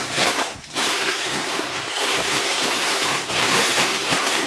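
Paper wrapping rustling and crinkling as a small packaged item is unwrapped by hand, with a brief lull about half a second in.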